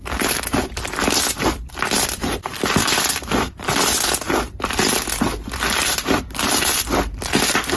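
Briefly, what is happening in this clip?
Thick white slime being poked and squeezed by hand, giving sharp crackling pops.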